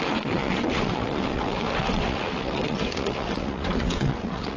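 Plastic kayak hull dragged across a concrete launch ramp: a loud, rough scraping with scattered knocks and clatter.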